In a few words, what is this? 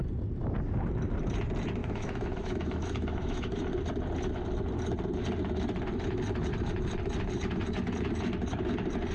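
anchor windlass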